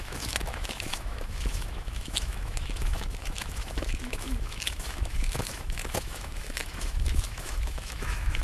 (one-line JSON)
{"title": "Kalamaja park (former cemetery) - A sonic walk and deep listening to Kalamaja 2 (from Kai Center)", "date": "2019-11-03 15:57:00", "description": "Recorded with a Zoom H4N Pro, pointed at the ground while walking together with 17 other people\nA sonic walk and deep listening to Kalamaja - organised by Kai Center & Photomonth, Tallinn on the 3rd of November 2019.\nElin Már Øyen Vister in collaboration with guests Ene Lukka, Evelin Reimand and Kadi Uibo.\nHow can we know who we are if we don't know who we were?... History is not the story of strangers, aliens from another realm; it is the story of us had we been born a little earlier.\" - Stephen Fry", "latitude": "59.45", "longitude": "24.73", "altitude": "16", "timezone": "Europe/Tallinn"}